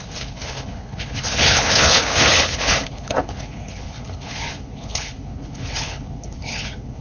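A plastic bag crinkling loudly for about a second and a half. Then a sharp ceramic knife chops spinach leaves on a cutting board, giving a series of light, separate taps.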